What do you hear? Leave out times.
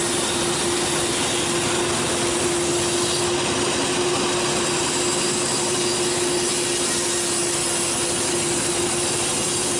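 Large band sawmill ripping through a teak log: a loud, steady hiss of the blade in the wood over a constant hum from the machine.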